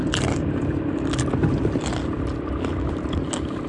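Crunching bites of a crisp tostada being eaten: about five short, sharp crunches at irregular intervals over a steady low hum.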